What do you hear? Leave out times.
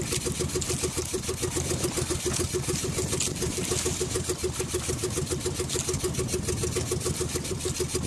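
Small outrigger boat's engine running steadily at low speed, a fast, even pulsing beat.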